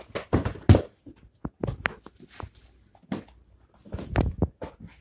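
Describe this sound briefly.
A puppy thrashing and leaping with a squeaky plush snake toy: irregular bursts of flapping and rustling, paws thudding on carpet, and a few short squeaks from the toy.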